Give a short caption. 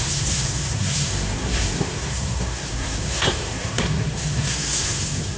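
Pancit bihon and its sauce sizzling and bubbling in a hot wok as it reduces.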